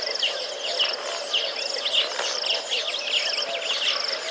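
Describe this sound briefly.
Bush ambience of insects and birds.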